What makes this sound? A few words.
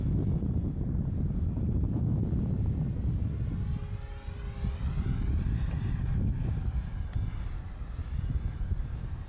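RC airplane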